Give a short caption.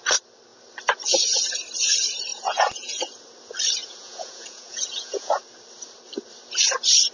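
Sheet of copy paper being pressed and rubbed by hand onto ink-covered plastic wrap.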